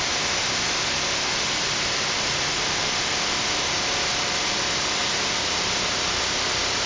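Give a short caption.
A pure 9392 Hz sine-wave test tone, a single steady high-pitched whistle held unchanged throughout, played as a speaker test and "speaker cleaner" tone.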